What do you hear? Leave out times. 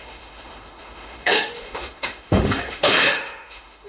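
Metal pot and kitchenware clanking as drained potato cubes are tipped into the curry pot.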